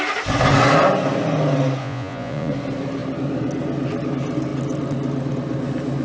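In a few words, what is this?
truck engine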